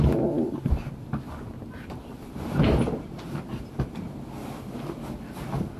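A few dull thumps and knocks of a person flopping onto and scrambling about on a bed, the loudest about two and a half seconds in.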